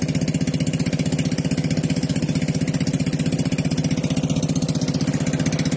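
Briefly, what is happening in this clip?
Small motorboat engine running at a steady speed, with a fast, even beat of firing strokes.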